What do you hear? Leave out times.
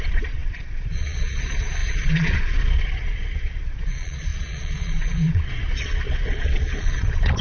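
Sea water sloshing and splashing around a scuba diver climbing down a metal ladder into the water, over a steady low rumble.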